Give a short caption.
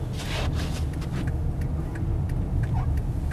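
Car cabin noise while crawling on a snow-covered highway: a steady low road and engine rumble.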